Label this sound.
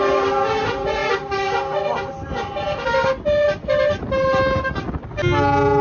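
vehicle horn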